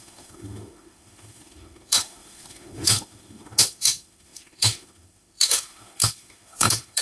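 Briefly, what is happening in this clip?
Two Beyblade spinning tops, L-Drago and Gasher, knocking into each other as they spin in a plastic stadium.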